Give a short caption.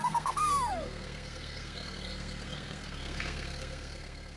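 Small electric toy motor humming steadily.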